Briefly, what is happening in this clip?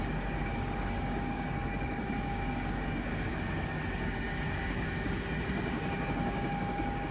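Cabin noise inside a twin-engine Bell 230 helicopter on its landing approach: steady drone of the rotors and turboshaft engines with a constant high whine, even in loudness throughout.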